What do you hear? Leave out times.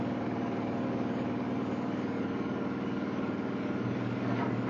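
LG Prime 8.5 kg front-loading washing machine spinning its drum with a steady motor hum. The load of jeans and coloured clothes is badly unbalanced, so the spin holds short of its 1200 rpm target.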